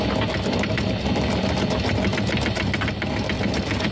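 A yacht's engine running steadily, with a fast, irregular clicking of a mechanism over it.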